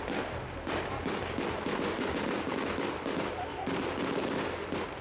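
Aerial firework shells bursting in a rapid series of bangs, about two a second, with crackling stars. Crowd voices underneath.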